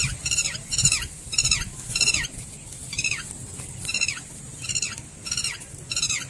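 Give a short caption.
An animal's high-pitched calls.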